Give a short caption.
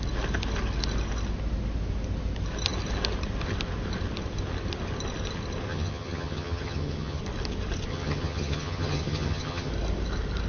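Spinning fishing reel being cranked to retrieve line, with faint scattered ticks from the reel, over a steady low rumble.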